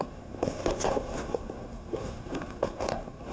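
A small white cardboard box being opened by hand: soft rustling scrapes of card sliding and flaps folding back, with a scattering of small sharp ticks.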